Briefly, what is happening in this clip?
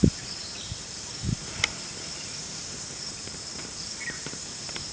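Steady high-pitched insect drone of crickets or cicadas.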